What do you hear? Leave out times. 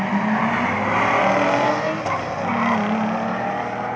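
Two drag-racing cars accelerating hard down the quarter-mile strip.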